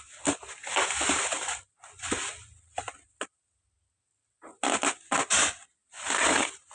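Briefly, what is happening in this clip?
Bubble wrap and plastic packaging crackling and rustling in irregular bursts with sharp snips as scissors cut it away from a wire cage.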